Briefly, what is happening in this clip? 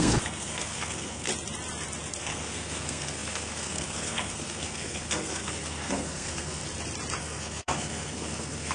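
Steady rushing noise of wind and sea water aboard a tuna fishing boat, with scattered light taps.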